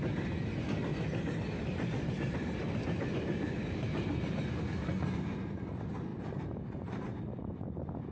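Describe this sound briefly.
Freight train's open-top wagons rolling past close by, a loud, dense rumble and rattle of steel wheels on the rails.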